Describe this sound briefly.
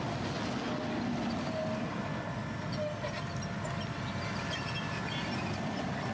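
Heavy construction machinery running steadily.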